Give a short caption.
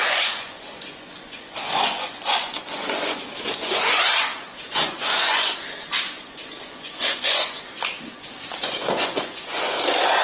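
A knife slicing through raw liver on a wooden board: a run of short, uneven wet slicing and scraping strokes with a few sharp knocks of the blade on the board.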